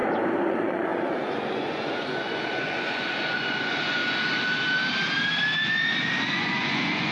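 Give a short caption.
Jet aircraft engines running loud.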